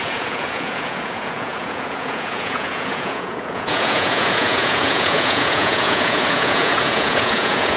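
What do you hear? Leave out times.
River water rushing over rocks and through shallow rapids, a steady rush of water.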